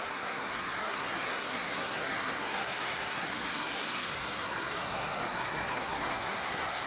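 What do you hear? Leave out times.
Steady road traffic noise from cars and a bus passing at a city intersection, an even rushing hiss with no single event standing out.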